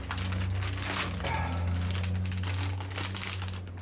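Clear plastic packaging bag crinkling and crackling as it is handled and a boxed item is slid out of it, over a steady low hum.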